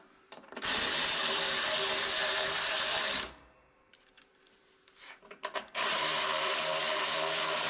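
Cordless power tool driving in the half-inch bolts of a riding mower's rear support bracket: two runs of under three seconds each, a few seconds apart, each a steady whine.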